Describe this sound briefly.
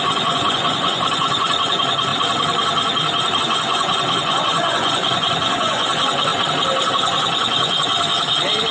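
A machine tool cutting a gear blank: steady running with a fast, fine chatter from the cut, growing gradually louder.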